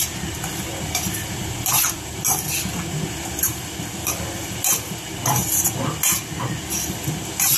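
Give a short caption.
A steel spoon stirs and scrapes a crumbly steamed rice-flour puttu mixture in a stainless steel bowl.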